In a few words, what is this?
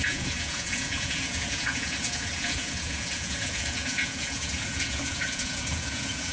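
washing machine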